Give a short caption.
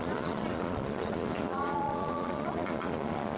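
Small ride-on train running along its track, a steady rumble and clatter of wheels.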